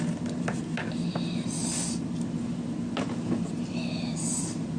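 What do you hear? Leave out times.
Handwriting on paper: a series of light ticks and taps.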